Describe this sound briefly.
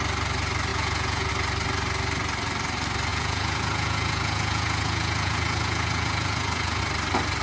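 International Harvester 584 tractor's four-cylinder diesel engine running steadily.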